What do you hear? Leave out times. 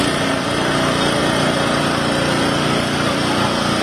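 Traffic moving through a flooded street: a steady wash of water and engine noise.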